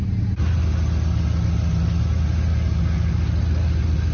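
Swapped LQ4 6.0 L V8 in a turbo BMW E36 idling steadily, freshly started and now firing on the driver's bank after a bad ground on the back of the head was fixed. About half a second in the sound changes abruptly, then the idle continues evenly.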